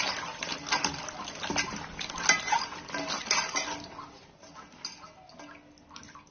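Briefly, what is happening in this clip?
Okra pods being swished and rubbed by hand in water in a steel bowl: splashing.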